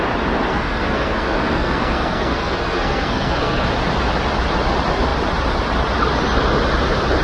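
Sea surf washing steadily onto the beach.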